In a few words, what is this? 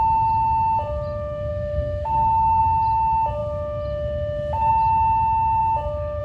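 crossing alarm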